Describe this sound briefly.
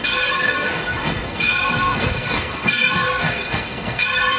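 Black River & Western No. 60 steam locomotive approaching and passing, steam hissing.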